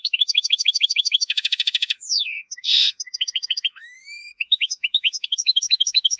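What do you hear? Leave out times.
European goldfinch singing: long runs of rapid twittering trills and quick rising notes, in phrases broken by a few short pauses.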